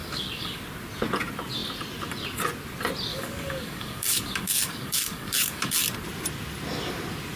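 A few light metal clicks, then a ratchet wrench clicking in five short runs about half a second apart, working the bolts of an oil pump being refitted with a new gasket.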